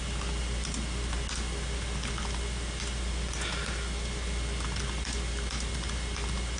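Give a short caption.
Typing on a computer keyboard: faint, irregular keystrokes with a few sharper taps, over a steady low hum.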